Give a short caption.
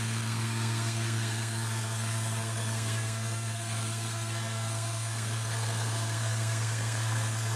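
Diesel-driven circular sawmill (ETECH1200D, four-cylinder 50 hp diesel) running at a steady speed while its circular blade cuts lengthwise through an oak log: a constant low drone with the even rushing noise of the cut above it.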